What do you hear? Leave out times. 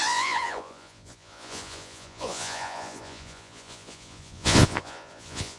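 Rustling, handling noises and footsteps as a small tent is pitched by hand.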